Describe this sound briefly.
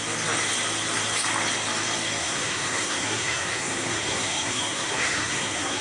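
Large pot of soup simmering on the heat: a steady bubbling hiss over a low hum.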